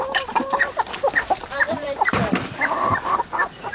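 Chickens clucking in quick, short calls, with a few longer drawn-out notes among them, the flock stirred up by a rooster chasing another bird.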